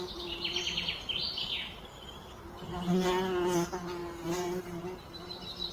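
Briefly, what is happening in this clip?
An insect buzzing close by.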